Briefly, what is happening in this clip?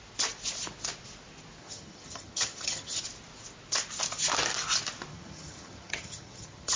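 Hand shuffling of a deck of oracle cards.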